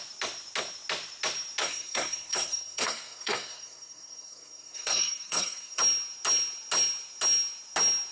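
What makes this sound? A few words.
hammer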